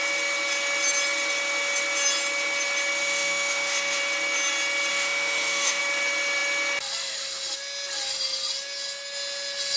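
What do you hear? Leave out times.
Combination woodworking machine's jointer running as a board's edge is fed across its cutterhead: a steady motor whine under the rough noise of the knives cutting wood.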